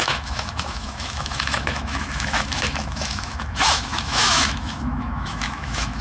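Plastic bubble mailer crinkling and crackling in the hands as it is opened. About halfway through there is a longer rustle as the paper-wrapped canvas roll is slid out of it.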